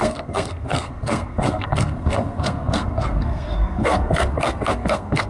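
An eraser scrubbed back and forth over glued aircraft covering fabric, lifting off excess glue: a steady rhythmic rubbing of about three strokes a second.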